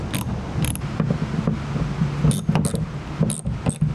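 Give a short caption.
Ratchet handle with a Torx bit clicking as the door-hinge bolts are backed out.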